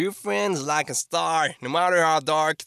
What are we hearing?
Speech > Solo speech
Surfer dude - A true friend is like a star 1
Subject : Recording my friend going by OMAT in his van, for a Surfer like voice pack. Date YMD : 2025 August 06 Location : At Vue de tout albi in a van, Albi 81000 Tarn Occitanie France. Shure SM57 with a A2WS windshield. Weather : Sunny and hot, a little windy. Processing : Trimmed, some gain adjustment, tried not to mess too much with it recording to recording. Done inn Audacity. Some fade in/out if a oneshot. Notes : Tips : Script : A true friend is like a star, no matter how dark it gets out there, they're always there and always nice to see them.
philosophical-bro, August, 2025, Cardioid, In-vehicle, 20s, Dude, English-language, France, mid-20s, Tascam, VA, Mono, Voice-acting, RAW, FR-AV2, SM57, Adult, Surfer, A2WS, Male, Single-mic-mono